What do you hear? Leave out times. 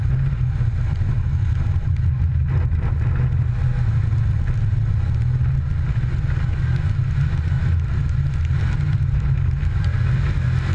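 Rally car's engine driven hard, heard from a camera mounted on the outside of the car, a steady low drone mixed with road and wind noise.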